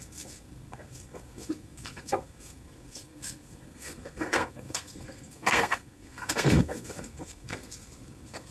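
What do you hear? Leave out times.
Hand work at a model-building bench.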